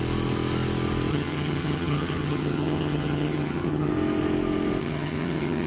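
Small outboard motor on an inflatable dinghy running steadily at speed while the boat is underway, with water and wind noise around it.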